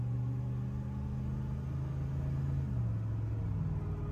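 A pickup's 5.9-litre gas V8 pulling under acceleration, heard from inside the cab. Its note dips about three seconds in and then climbs again. The engine has just had new spark plugs and wires, and the driver feels it running smoother.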